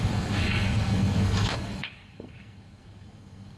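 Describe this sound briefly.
Snooker balls clicking.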